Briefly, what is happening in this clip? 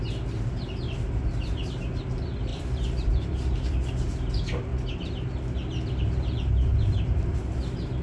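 Many young chicks peeping continuously, short quick chirps overlapping one another, over a steady low hum.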